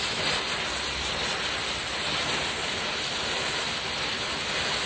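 Leslie Destruction Disc ground firework burning with a steady hiss as its composition and central bengal flame burn down.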